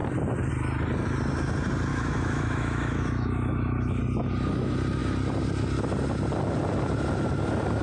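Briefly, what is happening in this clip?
Motorcycle engine running steadily while riding, with wind rushing over the microphone.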